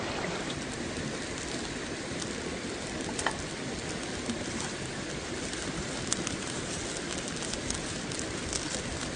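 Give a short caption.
Shallow stream running over rocks.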